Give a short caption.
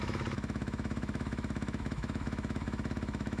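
Honda dirt bike engine being started: a string of short tries, each spinning the engine briefly and dying away.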